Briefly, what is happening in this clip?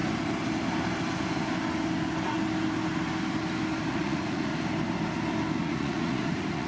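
Heavy diesel engine of a motor grader running steadily under load, with a continuous grinding rumble from the machine working gravel.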